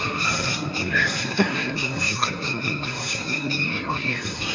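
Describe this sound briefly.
Birds calling and chirping.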